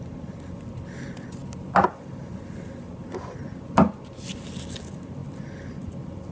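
Two sharp knocks about two seconds apart as a plastic super glue bottle and small broken plastic pieces are handled against a paper-covered tabletop, with a faint rustle after the second.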